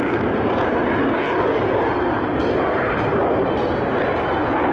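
Jet noise from a MiG-35 fighter's twin RD-33MK afterburning turbofans as it manoeuvres in flight, loud and steady with no breaks.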